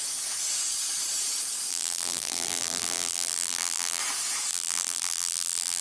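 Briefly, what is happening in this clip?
Gas brazing torch flame hissing steadily while it heats a crack in a cast-iron woodworking plane that is being brazed with flux-coated brass rod.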